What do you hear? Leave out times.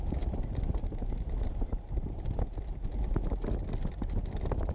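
A vehicle driving over a rough gravel rail-bed trail: a steady rumble of engine and tyres, with frequent knocks and rattles from the bumps.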